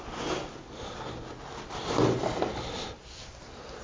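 Rubber tyre scraping and rustling against the rim as gloved hands work the bead of a Chaoyang Fat Momma fat-bike tyre onto the rim, with one sharp thump about two seconds in.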